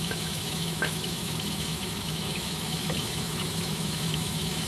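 Liver stew simmering in a pan with a steady hiss, over a low steady hum, with a light tap about a second in.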